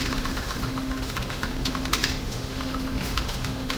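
Typing on a computer keyboard: quick, irregular runs of key clicks with brief gaps between them.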